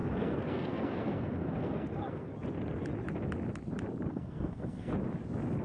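Wind buffeting an outdoor microphone: a loud, steady rush, heaviest in the low range, with a few faint clicks and a faint distant voice about two seconds in.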